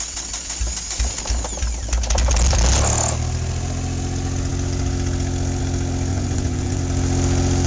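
Suzuki G10 1.0L three-cylinder engine on a cold start: the electric starter cranks it for about three seconds, it catches and flares up, then settles into a steady idle.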